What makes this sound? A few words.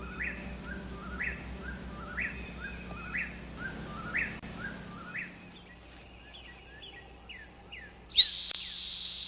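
whistle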